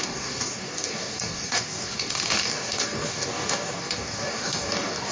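Wide pan of rasgullas boiling hard in sugar syrup over an open fire: a steady hiss with irregular pops and crackles, the sharpest about two and three seconds in.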